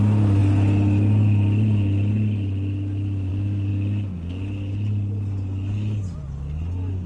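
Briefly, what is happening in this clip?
Pickup truck engines, a first-generation Toyota Tacoma's among them, labouring up a sandy off-road climb in low gear, the revs rising and falling with the throttle.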